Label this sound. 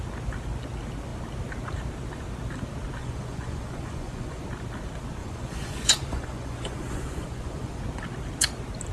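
mouth sounds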